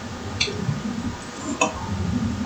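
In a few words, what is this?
computer mouse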